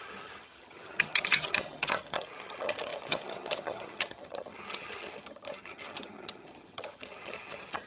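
Metal clamp parts and packing pieces clinking, knocking and scraping against a cast-iron casting and the milling machine table as the workpiece is clamped down, in irregular sharp clicks.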